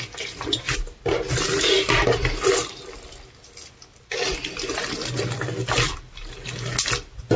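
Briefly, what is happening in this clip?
Hands squishing, folding and pulling a large mass of crunchy slime packed with foam beads, in irregular wet squelches and crackles, a few of them longer and louder.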